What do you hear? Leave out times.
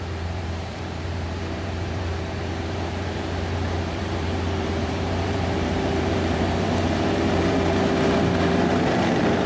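Diesel engine of a compact track loader running as the machine comes closer, growing steadily louder.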